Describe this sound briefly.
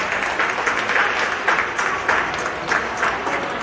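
Applause: a small group clapping their hands.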